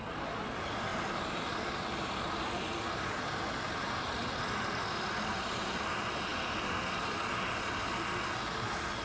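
Traxxas RC crawler's electric motor and drivetrain running close by as it drives, a steady rushing whir over street noise and faint crowd chatter.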